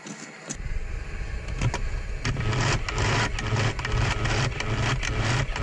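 Personal bottle blender switching on about a second in and running, its motor humming while fruit pieces rattle and chop inside the bottle, growing louder after a couple of seconds. Its 300-watt motor is running off a 300-watt inverter, so it blends slowly.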